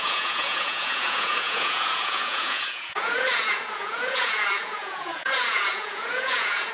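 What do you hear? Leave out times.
A few light knocks as a hardwood board is handled.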